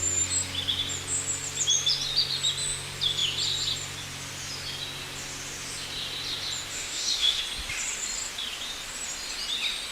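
Wild birds chirping and twittering outdoors: many short, high calls in quick succession, faint overall, over a soft steady low hum that stops about six and a half seconds in.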